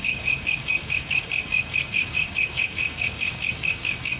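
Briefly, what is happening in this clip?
Crickets chirping at night.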